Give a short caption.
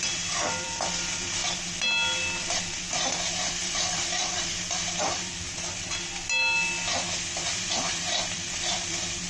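Chopped vegetables sizzling in a metal kadai over a high gas flame while a perforated steel spatula stirs and tosses them, scraping and clanking against the pan. A few strikes make the pan ring.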